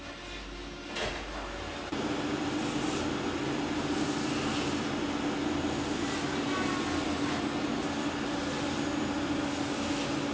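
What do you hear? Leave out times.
Steady hum and whine of electric motor-driven workshop machinery.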